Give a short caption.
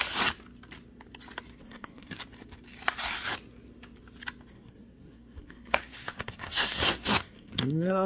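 The card backing of a plastic blister pack of trading cards being torn and peeled open by hand, in repeated bursts of tearing and crinkling.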